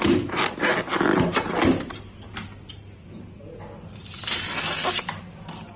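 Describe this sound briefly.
Slime being squeezed and worked by hand.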